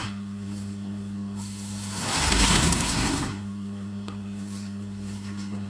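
Zigzag sewing machine stitching machine embroidery through hooped fabric in three short runs of about a second each: near the start, in the middle and near the end. A steady low hum carries on between the runs.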